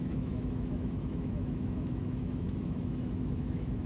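Airbus A320 cabin noise on approach: a steady low rumble of engines and airflow with one steady drone running through it.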